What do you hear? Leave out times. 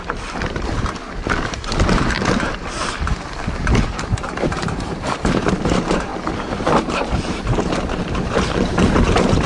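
Mountain bike clattering and rattling down a rough, rocky mountain trail.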